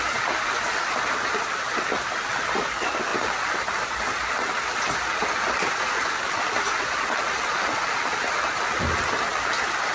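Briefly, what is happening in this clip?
Rain falling: a steady, even hiss with scattered drops ticking.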